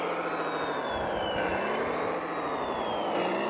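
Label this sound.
RC truck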